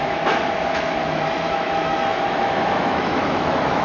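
BLS Ae 4/4 electric locomotive moving slowly past, a steady running noise with a hum of two steady tones that fades out about halfway. Two sharp clicks about half a second apart come near the start.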